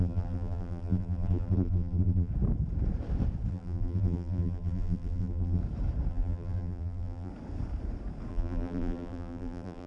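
Wind buffeting the microphone of a camera worn by a skier descending a groomed run, mixed with the hiss of skis on packed snow. The rumble eases off over the last few seconds.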